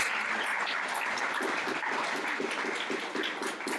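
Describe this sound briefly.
Audience applauding in a hall as a speaker is welcomed to the lectern.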